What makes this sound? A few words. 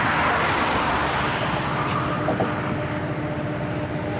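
freight train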